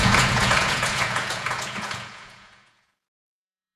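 Audience applauding, fading out to nothing about two and a half seconds in.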